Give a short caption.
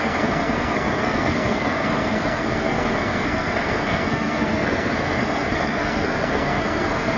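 Express train's LHB coaches rolling past on the adjacent track: a steady rumble and rush of wheels on rail, with a faint thin whine through most of it.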